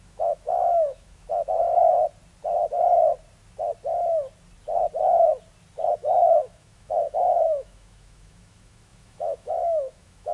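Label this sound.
dove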